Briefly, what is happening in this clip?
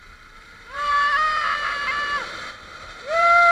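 A zipline rider yelling in excitement.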